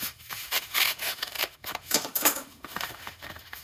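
A letter opener slitting open a paper envelope: a quick, irregular run of short scraping cuts and paper rustles.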